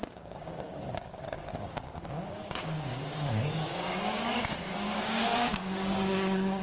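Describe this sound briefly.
Peugeot 206 rally car engine at racing revs, pitch climbing and dropping again and again through gear changes and lifts as it passes and corners.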